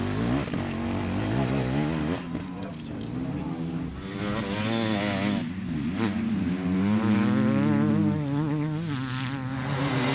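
Enduro dirt bike engine revving, its buzzing pitch rising and falling again and again as the rider works the throttle.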